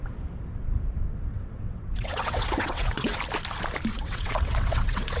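Water splashing irregularly from about two seconds in as a small hooked brown trout thrashes at the surface while it is landed, over a low wind rumble on the microphone.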